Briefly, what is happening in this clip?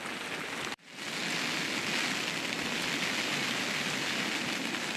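Steady rain falling.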